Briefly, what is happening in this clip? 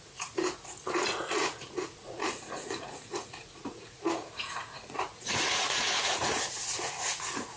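A person eating at close range.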